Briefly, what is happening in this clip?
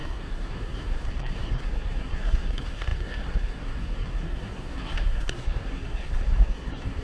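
Shallow stream running over stones.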